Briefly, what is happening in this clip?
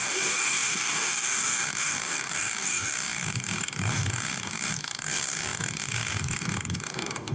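Steady hiss of water streaming along a kayak hull as a hooked marlin tows it.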